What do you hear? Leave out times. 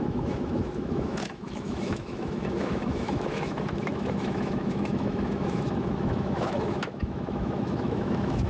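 Dinghy outboard motor running steadily under way.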